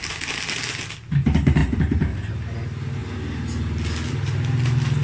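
A motor vehicle's engine running, a low steady hum that comes in about a second in and slowly grows louder. Before it, a plastic bag rustles briefly.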